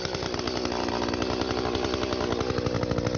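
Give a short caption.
Gas chainsaw running and cutting through a stump's roots down in the dirt, its engine speed rising and dipping again and again as it bogs in the cuts.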